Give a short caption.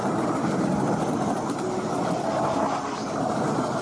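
7¼ in gauge miniature railway train running along the track, heard from the passenger carriage: a steady noise of the wheels running on the rails.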